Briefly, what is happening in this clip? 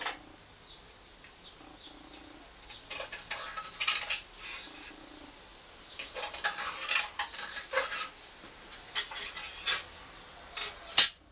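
Thin sheet steel being cut with aviation snips, and metal pieces and tools handled and set down on a steel bench top. The result is scattered sharp metallic clinks and clatters.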